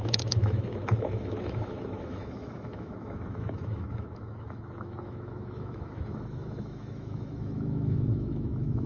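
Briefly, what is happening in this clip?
Handling noise from a phone held against clothing: a low rumble from fabric rubbing over the microphone.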